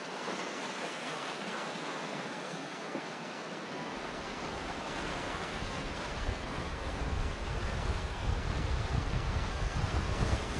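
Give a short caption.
Rushing whitewater of a fast glacial river around a canoe running rapids, growing louder as the boat picks up speed.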